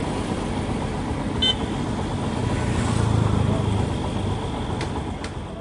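Steady rumble of a yellow rail-borne track maintenance machine's diesel engine as it moves slowly along the track, with one very short, high beep about two seconds in.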